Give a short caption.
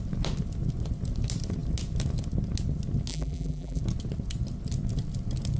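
Wood log fire burning in a fireplace: irregular sharp crackles and pops over a steady low rumble of flames.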